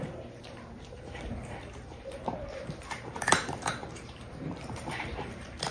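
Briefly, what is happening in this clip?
A tabby-and-white cat eating dry kibble from a ceramic bowl: faint, irregular crunching as it chews, with a handful of louder crunches spread through.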